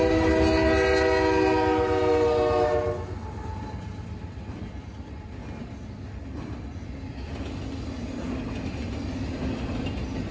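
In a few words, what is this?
freight train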